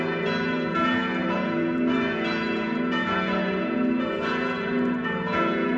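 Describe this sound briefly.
Full peal of four swinging church bells ringing together, their strikes overlapping continuously and steadily without pause.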